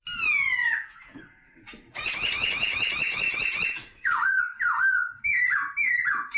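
Black-throated laughingthrush (poksay Hongkong) singing: a falling whistle, a fast rattling trill lasting about two seconds, then a run of loud downslurred whistled notes, two and then three.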